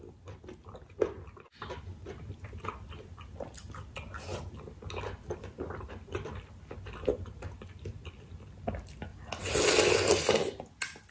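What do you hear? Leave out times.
Close-up mouth sounds of a person eating spicy seafood ramen.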